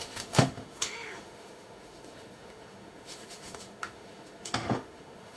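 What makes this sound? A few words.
cat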